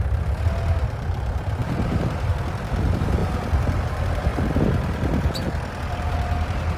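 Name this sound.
tractor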